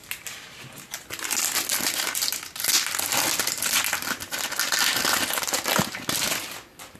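Panini Adrenalyn XL foil card sachet being crinkled and torn open by hand: a run of crackling foil from about one and a half seconds in until near the end, with one sharper crack about two and a half seconds in.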